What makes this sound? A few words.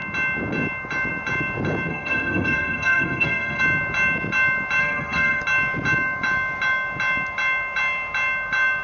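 crossing bell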